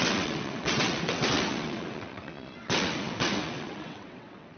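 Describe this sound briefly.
Aerial fireworks display.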